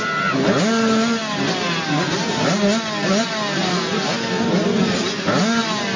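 A field of motocross bikes revving at the start gate, many engines overlapping, each one's pitch repeatedly rising sharply and sliding back down.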